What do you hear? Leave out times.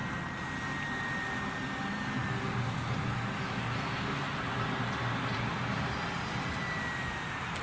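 HobbyZone Apprentice STOL S ultra-micro RC airplane's small electric motor and propeller whining in flight, the pitch rising and falling several times as it moves about, over steady low outdoor background noise.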